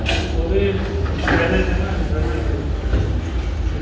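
Indistinct voices talking in the background over a steady low rumble, with two sharp clicks or clinks, one just after the start and another about one and a half seconds in.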